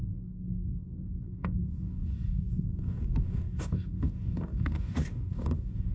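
Steady low rumble of wind and water on a kayak, with a run of short, irregular scrapes and clicks from about one and a half seconds in until near the end.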